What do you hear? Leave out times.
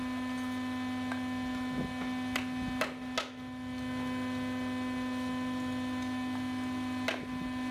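A hand chisel cutting and scraping into a wooden plank while carving a relief pattern, giving scattered sharp clicks and scratchy scraping. A steady low hum runs underneath.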